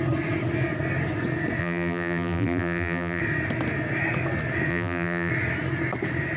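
Crows cawing repeatedly, faint, with a couple of light knocks, one about two and a half seconds in and one near the end.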